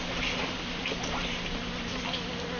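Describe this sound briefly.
A fly buzzing around, a faint hum whose pitch wavers.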